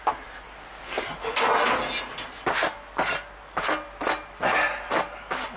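A metal tool scraping across a kettle grill's wire cooking grate in short, irregular strokes, roughly two a second after the first couple of seconds.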